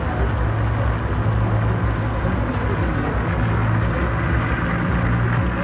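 Ice resurfacing machine driving over the rink, its engine giving a steady low hum under an even hiss.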